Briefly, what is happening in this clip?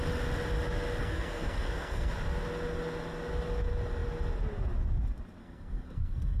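Kubota M6040SU tractor's four-cylinder diesel engine running hard under load as the tractor pulls a loaded rice trailer through deep mud, with a steady whine over the engine note.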